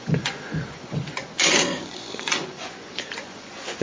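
Home-made longcase clock movement ticking faintly on a test stand, about one tick a second. A brief, louder rustle comes about one and a half seconds in.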